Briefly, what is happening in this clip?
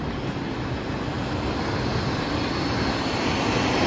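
Road traffic on a city street: passing vehicles swell and fade.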